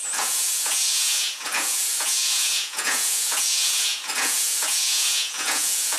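Homemade compressed-air piston engine running at about 45 rpm, air hissing from its valves in regular puffs, about three every two seconds, each starting with a click.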